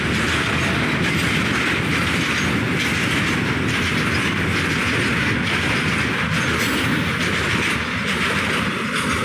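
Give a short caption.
Bogie oil tank wagons of a freight train rolling past.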